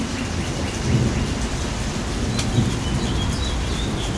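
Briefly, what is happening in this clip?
Steady rain falling, with a low rumble of thunder under it.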